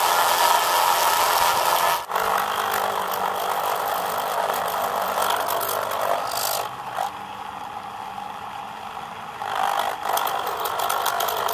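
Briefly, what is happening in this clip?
Homemade mini lathe turning a brass rod: its DC motor spins the three-jaw chuck while the cutting tool scrapes metal off the rod, a steady mechanical whirring grind.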